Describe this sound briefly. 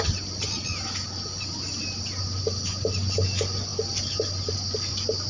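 Marker pen squeaking and tapping in short strokes on a whiteboard as words are written, over a steady high-pitched drone of insects.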